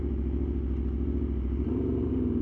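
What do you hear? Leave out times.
2023 Aprilia RSV4 Factory's V4 engine running steadily at low revs while the bike is ridden slowly, its pitch rising and falling gently with the throttle.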